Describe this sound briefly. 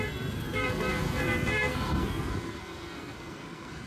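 A vehicle horn honks in two long blasts.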